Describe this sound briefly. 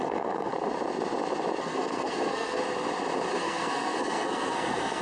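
Motorboat engine running steadily at speed, with the rush of water and spray from the wake.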